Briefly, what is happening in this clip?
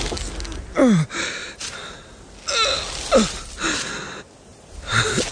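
A sheep's breathy vocal sounds: several short falling grunts and gasps.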